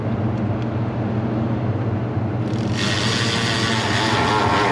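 A loud, even hiss from a shop tool starts about three seconds in and stops sharply about two seconds later, over a steady low hum.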